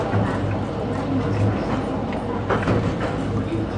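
Toyohashi Railroad T1000 'Hotram' low-floor tram running steadily along street track, heard from inside the car: a continuous rolling rumble with a low steady motor hum, and two short noises from the car about two-thirds of the way through and near the end.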